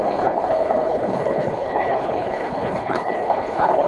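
Car moving slowly, a steady low rumble of engine and tyres heard from inside the cabin, with a single sharp click about three seconds in.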